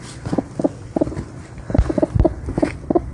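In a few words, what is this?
chicken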